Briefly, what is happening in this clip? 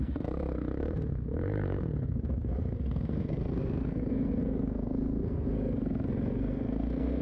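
Suzuki DR-Z400 supermoto's single-cylinder four-stroke engine pulling away and riding along a road. The revs climb and drop back again and again as it shifts up through the gears.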